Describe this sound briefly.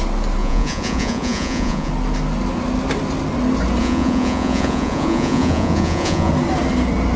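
Alexander Dennis Enviro 400 double-decker bus driving, heard from inside the passenger saloon: the engine and transmission whine rises and falls in pitch as the bus pulls away and changes speed, over a heavy rumble with occasional rattles from the interior fittings.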